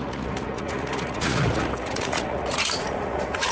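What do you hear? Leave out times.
Battle gunfire: a scatter of sharp rifle shots and cracks.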